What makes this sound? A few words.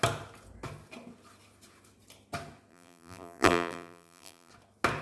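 steel plate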